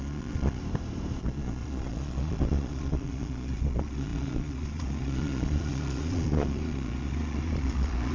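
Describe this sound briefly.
Honda Varadero 125's V-twin engine running under way at a steady note.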